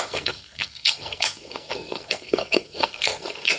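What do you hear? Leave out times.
Close-up crunchy chewing of unripe green mango.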